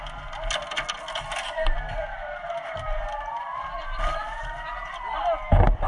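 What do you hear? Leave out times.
Several fire-response vehicle sirens wailing at once, their rising and falling tones overlapping.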